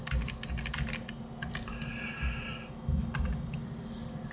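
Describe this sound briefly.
Computer keyboard and mouse clicking.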